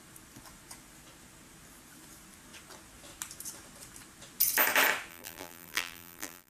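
Metal tool parts being handled and fitted into a Lindova XT tool's painted metal housing: light scattered clicks, then a short loud scraping clatter about five seconds in, followed by a few sharp clicks.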